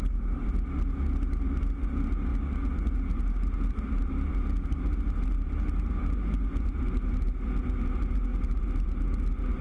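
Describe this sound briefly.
2003 Daihatsu Terios driving at a steady cruise, heard from inside the cabin: a constant low road rumble under a steady engine drone whose pitch drifts slowly up and down.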